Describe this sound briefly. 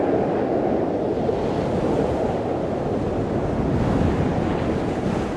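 Ocean surf and breaking waves, a steady rush of rough water, with wind blowing across the microphone.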